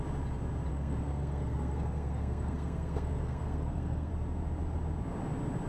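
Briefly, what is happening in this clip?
Semi truck engine and road noise heard inside the cab while cruising on the highway: a steady low drone.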